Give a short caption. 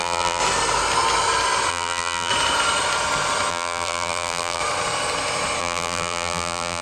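H0-scale ESU class 216 model diesel locomotive running with its sound decoder playing the diesel engine, mixed with the rumble of its wheels and wagons on the model track.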